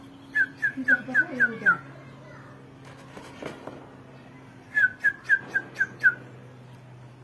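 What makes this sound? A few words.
bird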